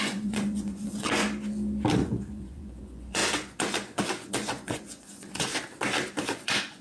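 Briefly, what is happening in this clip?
A tarot deck being shuffled by hand.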